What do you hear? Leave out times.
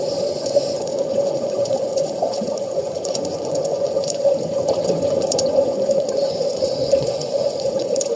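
Underwater reef ambience picked up through a camera's waterproof housing: a steady, muffled water noise with scattered faint clicks.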